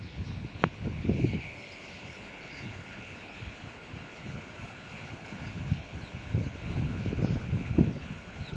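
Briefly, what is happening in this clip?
Outdoor rural ambience: a faint, steady high chorus of animal calls, broken by irregular low gusts of wind buffeting the microphone.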